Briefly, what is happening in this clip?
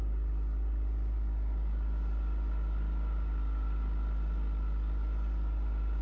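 Small motorboat's engine running steadily under way, with a constant deep rumble and a steady whine, over the wash of water along the hull.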